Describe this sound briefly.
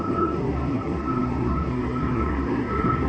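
Twin Pratt & Whitney PT6A turboprop engines of a Beechcraft King Air B350 coming in to land, growing steadily louder as the aircraft nears. Propeller and turbine hum, with a propeller note that drops in pitch as the aircraft passes by along the runway.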